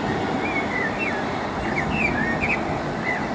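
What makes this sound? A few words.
bird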